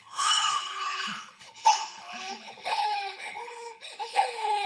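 A baby crying in four short, high-pitched wails, each rising then falling in pitch.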